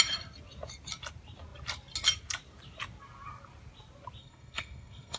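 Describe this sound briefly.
Metal spoon clinking against a ceramic plate as corn is scooped and the spoon is laid on the rim.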